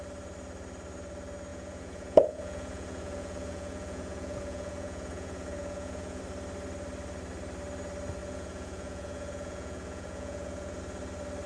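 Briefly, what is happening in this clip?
Homemade slime being kneaded and squeezed by hand, giving sharp clicks and pops.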